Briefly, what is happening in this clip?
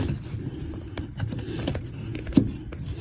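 Close handling sounds: scraping and rustling of hands and clothing, with a few sharp clicks and knocks spread through.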